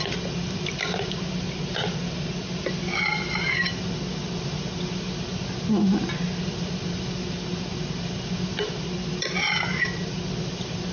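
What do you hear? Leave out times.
Metal cookware clinking: a mini muffin tin, ladle and aluminium steamer pot knocked and handled.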